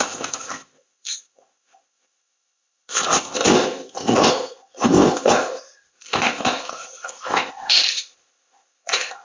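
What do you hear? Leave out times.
Plastic stretch wrap and tape on a cardboard box being slit with a box cutter and pulled away.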